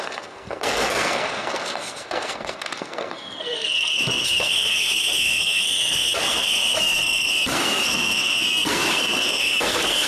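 Aerial fireworks going off: loud bangs and crackling start about a second in. From about three and a half seconds a loud, continuous high-pitched whine with a slightly falling pitch sets in, with more bangs over it.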